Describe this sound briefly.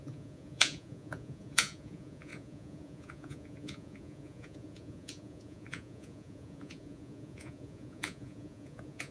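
Small clicks and taps from handling a cordless hair clipper and its USB charging cable.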